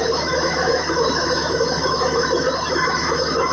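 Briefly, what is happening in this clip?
Horizontal directional drilling rig running, a steady, loud machine noise with a rushing hiss.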